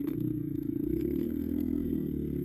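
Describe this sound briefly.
Honda CRF150F dirt bike's single-cylinder four-stroke engine revving up and down as it rides through snow, its pitch rising and falling over and over, easing off briefly a few times.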